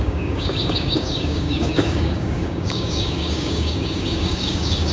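Small birds chirping in quick, repeated short calls over a steady low background hum, with a couple of faint clicks about two and three seconds in.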